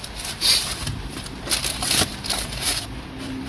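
Crinkling and rustling of a cardboard fried-chicken bucket as a hand digs into it, over the low steady rumble of a vehicle cabin. A low steady humming tone starts near the end.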